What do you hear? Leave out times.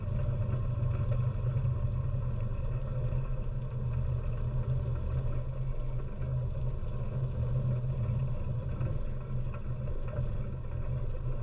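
ATV engine running at a steady, low drone as the quad drives slowly, heard from a camera bolted to its front-mount magnetic sweeper.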